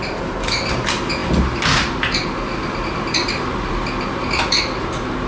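A fan running with a bird-like squeak, short high chirps recurring about every second. Several clicks and knocks of furniture being handled come over it, the loudest a little under two seconds in.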